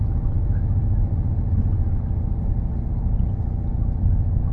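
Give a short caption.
KiHa 48 500-series diesel railcar heard from inside the car: a steady low rumble of its diesel engine and running gear, with a few faint clicks.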